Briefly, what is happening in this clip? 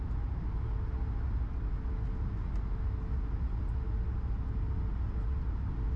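Cabin noise of an Airbus A220 taxiing: a steady low rumble with a steady hum from its Pratt & Whitney PW1500G geared turbofan engines at low power.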